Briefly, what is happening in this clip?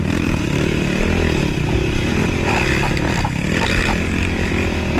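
Race quad's engine heard from a camera on board, revving up and falling back repeatedly as it is ridden along a rough dirt trail, with frequent knocks and rattles as the machine bounces over ruts and roots.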